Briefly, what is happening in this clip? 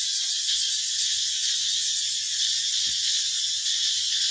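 Steady, loud, high-pitched insect chorus, a cicada-like hiss that holds unbroken without rising or falling.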